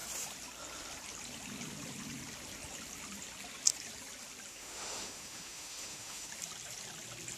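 Small shallow forest brook trickling faintly and steadily. A single short click a little before halfway.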